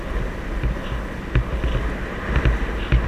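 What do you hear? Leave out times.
Steady wind and road rumble from a camera riding on a moving vehicle along a paved road, with a few sharp knocks along the way.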